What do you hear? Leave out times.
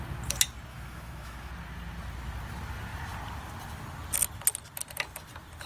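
Small metallic clicks and scrapes of a screwdriver turning in the screws that hold a new primer bulb's retaining plate to the carburettor of a Honda GX31 engine, scattered irregularly over a steady low hum.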